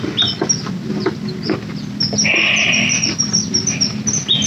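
Small birds chirping in a quick, repeated pattern, with a brief louder call about two and a half seconds in. Faint clicks of a key being worked in a motorcycle ignition lock come through underneath.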